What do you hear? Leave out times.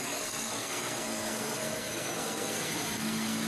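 Blue corded stick vacuum running steadily while pushed back and forth over carpet, its motor hum rising and falling with the strokes, with a few sharp knocks along the way.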